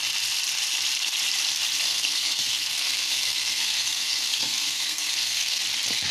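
Tomato sauce sizzling loudly in a hot frying pan as it is poured over browned meatballs: a steady frying hiss.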